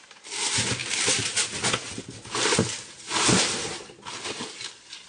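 Packaging rustling and crinkling as hands rummage through a subscription box, in several bursts over about four seconds before it dies down.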